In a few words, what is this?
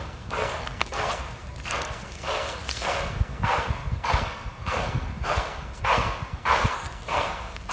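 footsteps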